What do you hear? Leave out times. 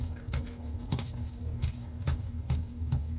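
Paper being handled and glued by hand: scattered rustles, crinkles and light taps, with a glue stick rubbed over the paper, over a steady low hum.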